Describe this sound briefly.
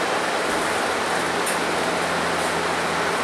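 Cabin noise of a Mercedes-Benz Citaro city bus under way: a steady rush of engine and road noise, with a low engine note that comes and goes as the bus drives through the curves.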